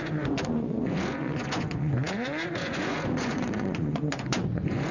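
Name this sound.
car engine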